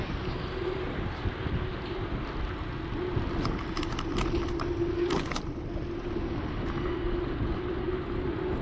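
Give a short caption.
Steady wind and road noise from riding along a road, with passing traffic and a few short sharp clicks scattered through.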